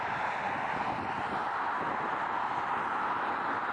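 Boeing 777 jet engines running as the airliner taxis and turns, a steady even noise with no rise or fall in level.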